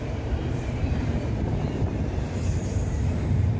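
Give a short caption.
Double-stack container well cars of a freight train rolling past at close range: a steady rumble and clatter of steel wheels on the rails, with occasional sharper clanks.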